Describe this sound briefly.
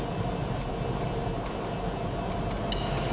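Steady road and engine noise heard from inside a moving car.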